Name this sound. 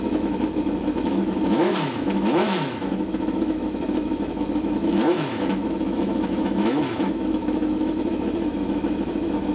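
race car engine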